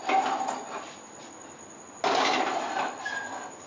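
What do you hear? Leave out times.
A metal wok clattering on a gas stove's burner grate, with a spatula scraping inside it, as hot milk and caramel are stirred together.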